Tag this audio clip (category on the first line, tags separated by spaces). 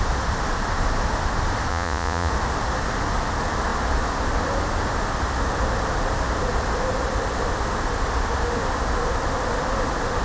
Soundscapes > Nature
nature raspberry-pi soundscape